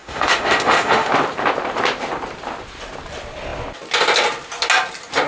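Roofing membrane on a timber roof frame rustling and flapping in gusty wind, with wind rumbling on the microphone. A few sharp knocks follow toward the end, the loudest about four and a half seconds in.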